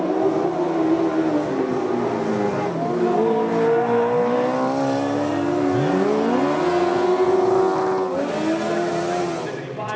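Several speedway sidecar outfits' engines racing together on a dirt track, loud and overlapping. Their pitches rise and fall again and again with the throttle as the machines accelerate and back off.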